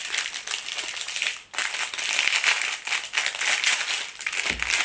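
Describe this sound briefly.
A figurine's crinkly wrapper crinkling and crackling loudly as hands work at it, in long stretches broken by a few brief pauses.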